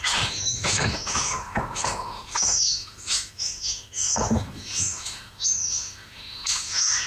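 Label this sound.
animal call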